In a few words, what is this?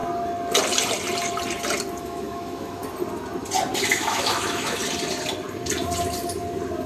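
pouring water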